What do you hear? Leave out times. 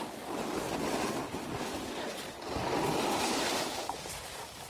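Snowboards sliding and scraping over packed snow, mixed with wind rushing over a phone microphone; the noise swells and eases as the riders carve.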